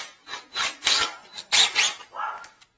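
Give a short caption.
A dog barking in short repeated barks.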